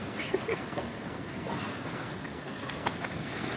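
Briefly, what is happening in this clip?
Waves breaking and washing over a sandy shore, with wind buffeting the microphone and water splashing as a dog wades through the shallows.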